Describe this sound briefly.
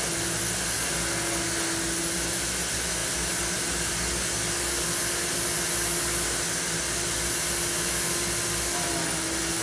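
An electric motor switching on and running steadily, with a hum and a high whine that dip briefly in pitch a few times.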